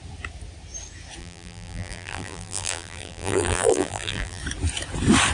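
Leaves and twigs rustling and crackling as young monkeys clamber through a tree, with a few scattered clicks and louder bursts of crackling about halfway through and again near the end.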